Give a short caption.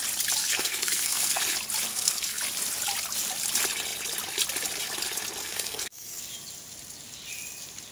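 A thin stream of running water trickling and splashing over a handful of freshly picked leaves as they are rinsed by hand.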